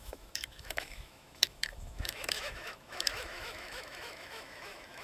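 Baitcasting fishing reel and lure handled close to the microphone: scattered sharp clicks and light rubbing scrapes.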